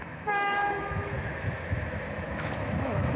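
An approaching LNER InterCity 225 express sounds one short horn blast about half a second in. The rumble of the train then grows steadily louder as it nears.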